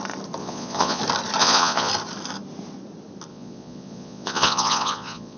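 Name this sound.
gelatine sheets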